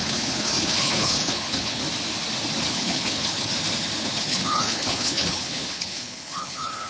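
Steady loud rushing of river water churning around a tanker semi-truck's wheels as it drives through a flooded ford, with a few short high calls.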